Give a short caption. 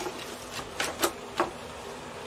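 Cordless drill/driver running steadily, backing out the fasteners that hold the pressure washer's water pump to the engine, with sharp metallic clicks.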